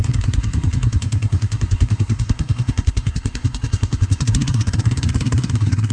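Polaris Sportsman 570 ATV single-cylinder engine running at idle with a steady, even beat. It picks up a little, running faster and smoother, about two-thirds of the way in.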